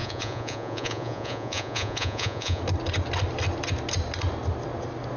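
Quick run of light metallic clicks, about four or five a second, as a metal locknut ring is turned by hand onto the threads of a Romex cable clamp in a dishwasher's sheet-metal electrical box; the clicking stops about four and a half seconds in.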